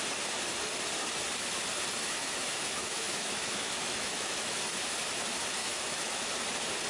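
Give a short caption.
Small waterfall pouring down a rock face and splashing into a pool: a steady, even hiss of falling water that doesn't change.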